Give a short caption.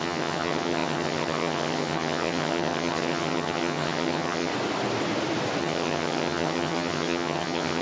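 A small stream cascading over rocks, the water rushing with a steady, unbroken sound.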